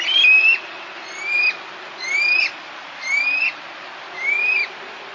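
A night animal's call: a whistled note that rises in pitch and then drops off quickly, repeated six times about once a second. It sits over a faint steady hiss of background noise.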